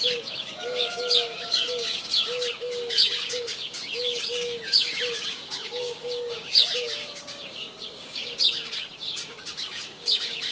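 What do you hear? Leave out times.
Small birds chirping busily.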